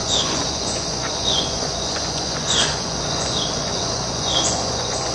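A steady high-pitched insect chorus, with a short falling chirp repeating about once a second and a few faint clicks.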